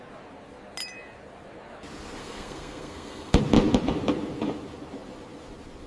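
Two crystal glasses clink once with a short ringing tone about a second in. Then, a little after halfway, a quick volley of firework bangs and crackles sounds for about a second and dies away.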